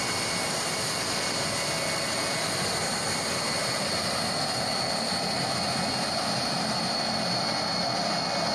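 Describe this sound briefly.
B-1B Lancer bomber's four General Electric F101 turbofans running at taxi power: a steady high-pitched whine over a dense rushing jet noise.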